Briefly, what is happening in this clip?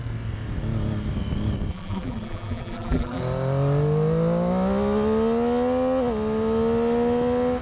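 Triumph Street Triple's three-cylinder engine heard from the rider's seat, pulling hard through bends.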